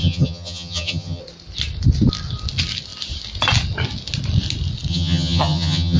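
Repeated puffs of breath blown onto smoking dry leaves and straw to get a cooking fire going, with scattered sharp crackles as the kindling catches and burns.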